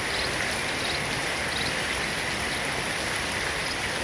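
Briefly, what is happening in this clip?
Steady drizzle falling on brick paving and leafy plants, an even hiss of rain.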